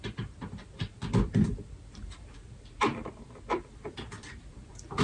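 Light, scattered knocks and clicks of small objects being handled on a tabletop, a few separate taps with the loudest cluster about a second in.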